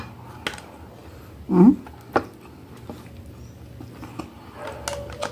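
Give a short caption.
Close-up eating sounds.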